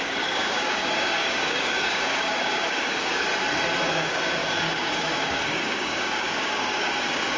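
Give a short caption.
Steady mechanical running noise at an even level: a wide hiss with a few steady tones in it.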